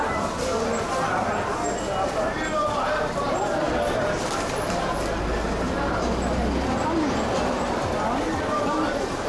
Mahane Yehuda, Jerusalem, Israel - Soundwalk through the covered Shuk
Soundwalk through the main covered street of the market, from Jaffa st to Agripas st. This is not the market's busiest time, but the nice weather and nearing passover holiday probably made more people than usual come.